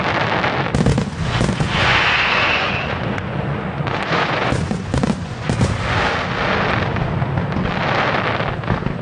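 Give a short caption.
Fireworks display: aerial shells going off in a dense run of sharp cracks and bangs.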